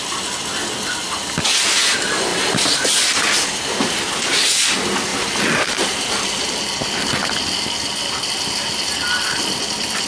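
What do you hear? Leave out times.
Miniature home still distilling wine.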